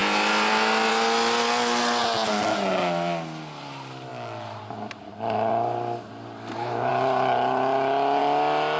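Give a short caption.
A small Group A5 hatchback's engine being driven hard through a slalom, its revs climbing and falling again and again as it works between the cones.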